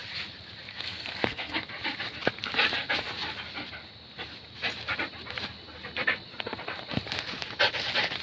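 German shepherd panting, a run of short breathy puffs.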